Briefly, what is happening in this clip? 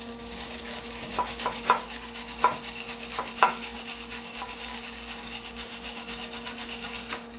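Hand wire brush scrubbing slag off a fresh flux-core weld on a transfer case bearing, in rapid back-and-forth scratching strokes.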